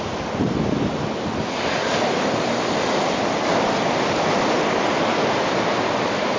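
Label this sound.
ocean surf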